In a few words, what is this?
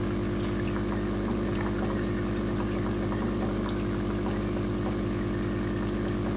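aquarium pump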